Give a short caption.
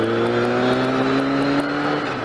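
BMW motorcycle engine running under way with wind and road noise. Its note holds steady.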